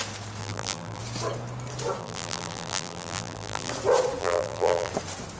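Crackling and snapping of twigs and leaves as someone pushes through ficus aerial roots. A few short, louder vocal sounds come about four seconds in, over a steady low hum.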